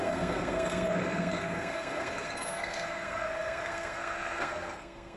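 Milling machine spindle running steadily with a drill in the chuck, no longer cutting after drilling right through the part. It is switched off near the end and the hum dies away, followed by a single sharp knock.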